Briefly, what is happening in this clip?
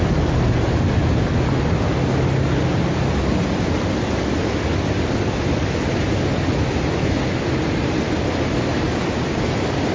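Muddy arroyo swollen with runoff from heavy rain, its fast water rushing over rocks in a steady, loud rush.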